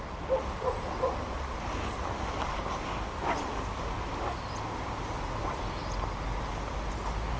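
Spinning reel being wound while a hooked trout bends the rod, under a low wind rumble on the microphone. Three short faint chirps come about half a second in, and a single click near the middle.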